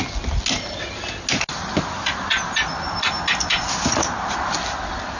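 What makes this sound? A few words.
horse hooves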